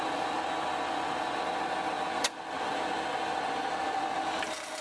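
Toolmex TUR 630M engine lathe running under power: a steady hum from its gear drive with a clear whine. A sharp click sounds about halfway, and near the end another click as a control is moved, after which the whine drops away.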